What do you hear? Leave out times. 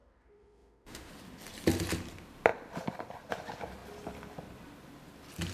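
Kumquats on leafy sprigs being handled and dropped into a stainless steel mesh strainer.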